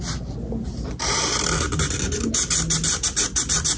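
Marker scratching on paper as a tail is coloured in. It is faint at first, then from about halfway through it becomes quick back-and-forth colouring strokes, several a second.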